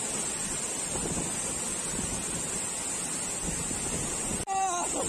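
Waterfall rushing steadily, with wind buffeting the microphone. About four and a half seconds in, the sound cuts out for an instant and a short burst of a person's voice follows.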